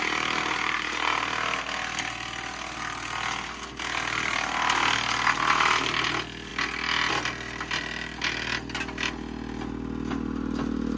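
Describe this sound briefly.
Woodmaxx 8800 PTO wood chipper, driven by a Bobcat compact tractor's engine, chipping branches fed into its hopper.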